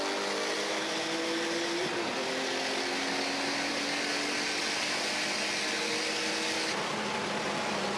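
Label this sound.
car engine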